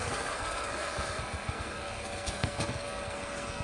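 Ignition test-bed motor spinning a Kawasaki KH400 pickup rotor at about 500 rpm, the kickstart speed: a steady low mechanical running with a faint steady whine.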